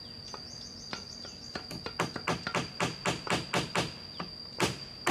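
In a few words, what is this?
bamboo striking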